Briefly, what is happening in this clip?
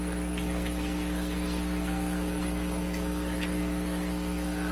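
Steady electrical mains hum on the sound system, with a few faint, short sounds over it.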